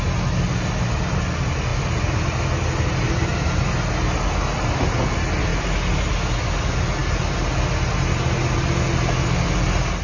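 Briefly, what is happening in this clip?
John Deere loader with a snowblower attachment running, throwing snow from a snowbank into a dump truck, over the steady low drone of the loader and truck engines.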